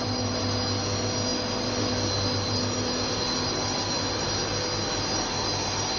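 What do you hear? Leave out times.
Superfine pulverizer grinding mill and its dust-collector fan running steadily while grinding feed: a constant loud mechanical din with several steady high-pitched whining tones and a low hum.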